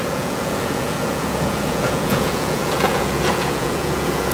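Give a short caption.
JCB backhoe loader's diesel engine running steadily under load while the steel digging bucket scrapes and knocks against rock and stones clatter.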